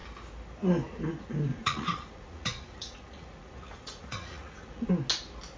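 Eating sounds: a few sharp clicks of a utensil against a plate and of the mouth, with a short hummed voice sound about half a second in and again about four and a half seconds in.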